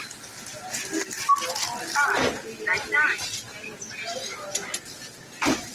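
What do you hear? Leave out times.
Indistinct voices talking nearby, mixed with scattered clicks and knocks of items being handled and a wire shopping cart rattling.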